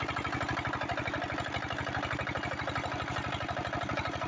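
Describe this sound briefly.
Small diesel engine running steadily, belt-driving a centrifugal water pump that draws from a tube well, with the rush of a strong jet of water pouring from the 4-inch outlet.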